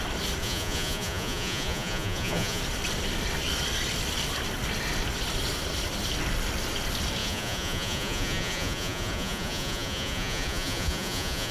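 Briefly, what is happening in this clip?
Water spraying steadily from a handheld tub sprayer onto a dog's wet coat and into the grooming tub, with a couple of brief knocks.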